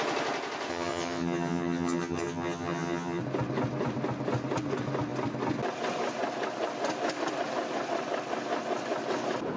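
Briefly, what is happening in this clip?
Single-cylinder two-stroke diesel engine of a vintage Field Marshall tractor running with a steady, slow, thumping beat shortly after being started. The sound changes abruptly a few times.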